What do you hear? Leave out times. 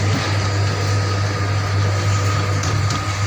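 Steady low machine hum, with a few faint clicks and knocks.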